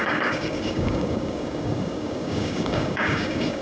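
Chalk on a chalkboard: a quick run of short tapping strokes, as a dashed line is drawn, in the first half-second, then one sharper chalk stroke about three seconds in.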